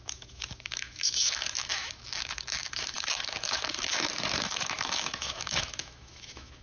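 Foil wrapper of an SP Authentic hockey card pack being torn open and crinkled by hand: dense crackling that starts about half a second in and lasts about five seconds.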